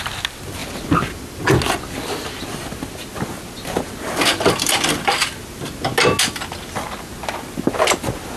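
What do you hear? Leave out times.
Irregular knocks, clatters and rustling of things being handled and moved about in a small wooden shed.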